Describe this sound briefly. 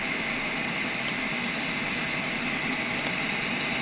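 Steady hiss of a Coleman Classic propane camp stove burner under a pot of boiling chicken and dumplings.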